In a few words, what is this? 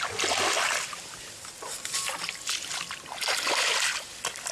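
water splash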